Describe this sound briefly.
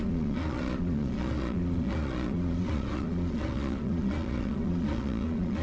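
Ford 7.3 IDI V8 diesel engine running under way, heard from inside the truck's cab.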